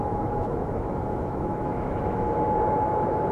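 Twin-engine jetliner's turbofan engines running at high power on the takeoff roll: a steady roar with a high whine through it, growing slightly louder.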